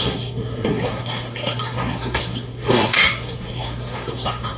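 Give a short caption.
Chef's knife chopping potatoes on a cutting board.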